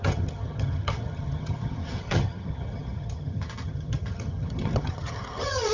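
A Casper C600 laptop handled on a rubber work mat: a few light knocks, the loudest about two seconds in as it is turned over and set down upside down, then faint ticks of a small screwdriver working the bottom-case screws. Near the end, a faint gliding tone rises and falls.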